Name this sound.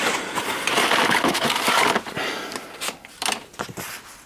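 plastic sheet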